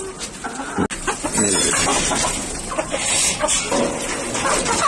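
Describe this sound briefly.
Chickens clucking in a coop.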